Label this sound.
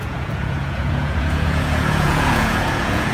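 traffic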